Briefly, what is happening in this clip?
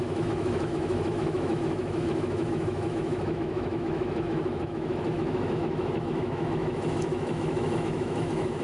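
TEM18DM diesel shunting locomotive standing still with its diesel engine idling, a steady unchanging hum throughout.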